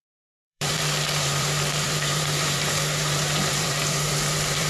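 Diced onion sizzling in olive oil in a non-stick pot: a steady frying hiss with a few faint crackles, cutting in abruptly about a second in.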